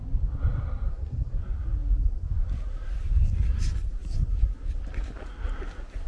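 Low, uneven rumble of wind on the microphone outdoors, with faint distant voices.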